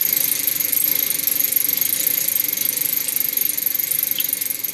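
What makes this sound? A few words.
hiss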